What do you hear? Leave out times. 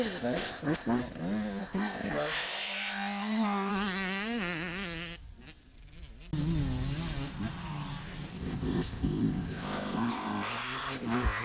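Enduro dirt bikes ridden hard on a dirt track, one after another, their engines revving up and dropping back again and again as the riders accelerate out of turns and shift.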